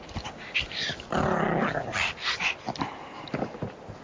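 A small dog growling once for about half a second, about one and a half seconds in, amid scattered clicks and rustles of the dogs being handled.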